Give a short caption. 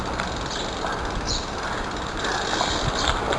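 Mountain bike rolling over paving and concrete and onto gravel, heard from a chest-mounted camera: a steady rolling noise.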